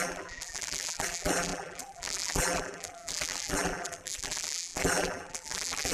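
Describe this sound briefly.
A 49-shot fireworks battery (cake) firing: a fast, dense run of bangs and crackles.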